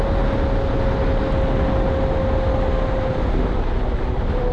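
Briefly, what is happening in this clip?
Motorcycle cruising at steady speed.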